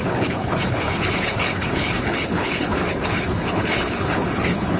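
Small steam train running along the track, heard from an open carriage behind the locomotive: a steady rumble with an irregular run of clicks and rattles from the wheels and carriage.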